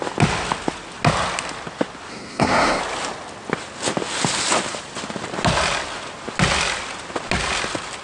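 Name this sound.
axe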